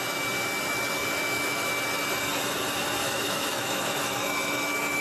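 Handheld hair dryer running steadily on its warm setting: a constant rush of air with a steady motor hum, held close to the head to dry the wig's lace at the hairline.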